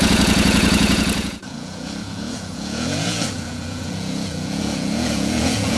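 Motorcycle engine idling with a steady, even pulse, cutting off suddenly about one and a half seconds in. Then a motorcycle rides closer on a dirt track, its engine note rising and falling with the throttle and growing louder as it approaches.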